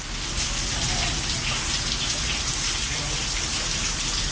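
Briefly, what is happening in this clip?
Wet patter and sloshing of whey as hands press curdled chhena in a muslin cloth, squeezing the sour water out. A low steady hum runs underneath.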